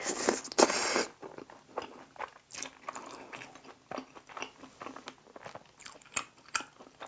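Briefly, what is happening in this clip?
Close-miked mukbang eating sounds: wet chewing and biting of tteokbokki in thick spicy sauce, with louder slurps as noodles are drawn in.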